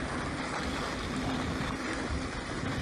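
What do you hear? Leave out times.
Mountain bike rolling along a sandy dirt track: a steady rush of tyre and wind noise on the camera microphone, with frequent low rumbles and an occasional knock.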